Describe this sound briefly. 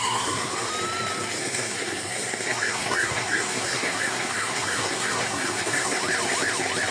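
Siren sound.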